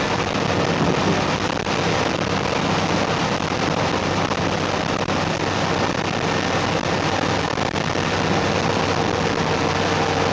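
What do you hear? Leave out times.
Steady thunderstorm rain, an even hiss.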